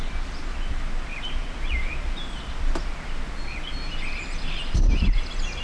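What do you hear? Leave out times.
Small birds chirping and calling, many short notes over and over, above a steady low rumble.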